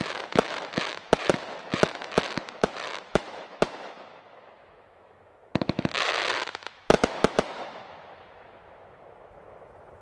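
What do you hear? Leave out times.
A 'Fighting Rooster' consumer firework cake firing.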